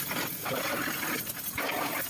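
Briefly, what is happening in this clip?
Oxy-fuel cutting torch burning with a steady hiss as it cuts into a truck's steel chassis frame rail.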